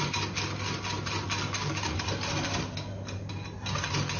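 Wire whisk beating a thick cream, yogurt and sugar mixture in a glass bowl: fast, even clicking of the wires against the glass, with a short pause about three seconds in.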